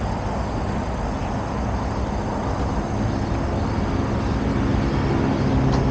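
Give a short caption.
Steady rumble of road traffic.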